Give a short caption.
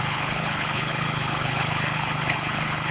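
Mini tiller's small single-cylinder petrol engine running steadily under load as the rotary tines churn through soil.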